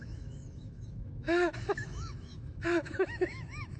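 A person's voice in short, high bursts that rise and fall in pitch, in two clusters about one and a half seconds in and near three seconds, over a steady low background hum.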